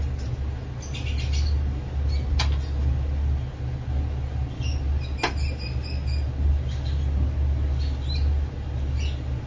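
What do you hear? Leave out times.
Watery semolina mixture with ghee heating toward the boil in a kadhai, bubbling with scattered small high-pitched pops and squeaks and two sharp clicks, over a steady low hum.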